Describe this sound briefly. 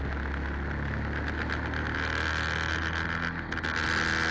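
Racing kart engine at speed, recorded onboard.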